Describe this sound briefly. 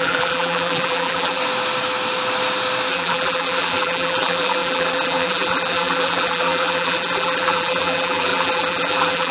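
The exposed brushed motor of a Filter Queen Majestic canister vacuum is switched on and spins up to a steady high whine with a rushing air sound, running while a carbon brush seating stone is held against its commutator to reseat unevenly bedded carbon brushes.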